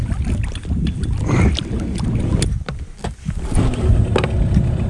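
Wind rumbling on the microphone of a boat out on the water, with irregular knocks and splashes.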